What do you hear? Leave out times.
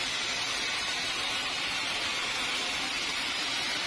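Band sawmill running steadily as its blade cuts lengthwise through a teak log.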